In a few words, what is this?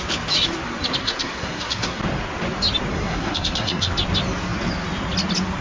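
bird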